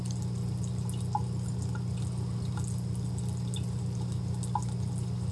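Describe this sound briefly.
Thin stream of water from a bathroom faucet running steadily into a porcelain sink.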